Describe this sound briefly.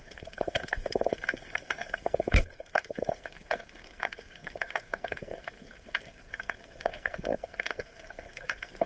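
Dense, irregular underwater crackling and clicking, heard through a camera submerged in a crab drop net.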